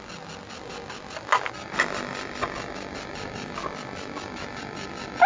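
Two sharp wooden knocks about half a second apart, like a timber block or tool being set down on a wooden workbench, then a short wavering squeak near the end.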